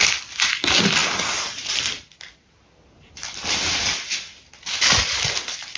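Small clear plastic bags of diamond painting drills crinkling and rustling as they are handled. There is a short break of about a second midway, then the rustling starts again.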